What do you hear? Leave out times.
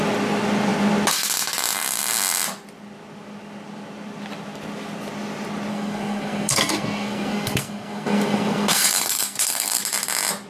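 Stick (arc) welding.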